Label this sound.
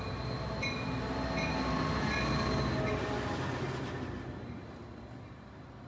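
train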